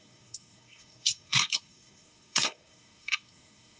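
Several separate clicks of computer keyboard keys and a mouse, spaced unevenly with quiet between them, as text is edited.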